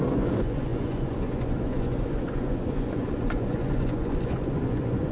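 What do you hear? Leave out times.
Blizzard wind with a steady low hum of vehicle engines running on the snowy highway.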